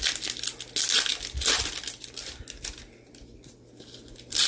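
Foil wrapper of a 2019 Bowman baseball card pack torn open and crinkled by hand. It comes in several sharp crackling bursts in the first two seconds, then a quieter stretch, then another loud burst near the end.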